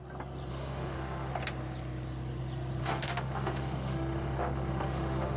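A mini skid steer's engine running steadily, with a scattering of sharp clanks and knocks over it as it scrapes up old hay.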